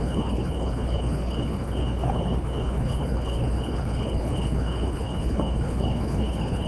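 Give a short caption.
Night insects calling in a forest.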